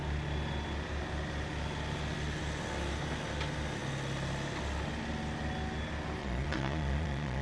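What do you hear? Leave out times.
Yanmar VIO55 mini excavator's diesel engine running steadily.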